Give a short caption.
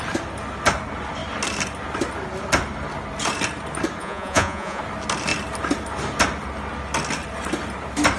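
CNC steel-strip bending machine running through its clamp-forming cycle.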